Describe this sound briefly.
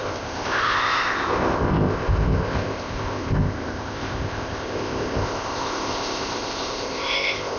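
Ocean swell surging and washing against the rock ledge, with wind gusting on the microphone and a few short low thumps.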